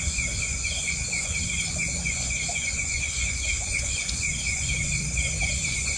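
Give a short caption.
A chorus of insects, crickets or cicadas, trilling steadily in several high-pitched pulsing layers over a low rumble.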